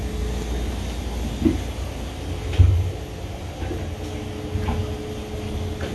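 A steady low hum with a few light knocks and one short thump about two and a half seconds in, from someone moving about and handling things in a small boat bathroom.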